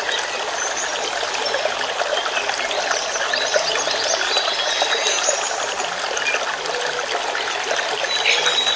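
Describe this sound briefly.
Shallow rocky stream running steadily over stones and a small rock lip, with water trickling and splashing close to the microphone.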